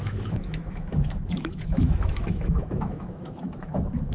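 Wind on the microphone and water lapping against a fishing boat's hull, with scattered small clicks from handling the rod and tackle.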